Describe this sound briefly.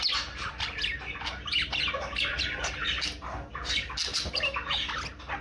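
Budgerigars chattering and warbling without a break, with louder, harsh squawks now and then.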